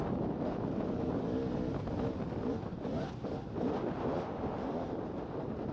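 2014 KTM 300 XC-W's single-cylinder two-stroke engine running under way on a dirt trail, its pitch rising and falling repeatedly as the throttle is worked, with wind buffeting the microphone.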